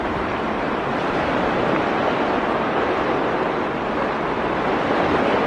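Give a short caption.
Steady rushing outdoor background noise, an even hiss with no distinct events.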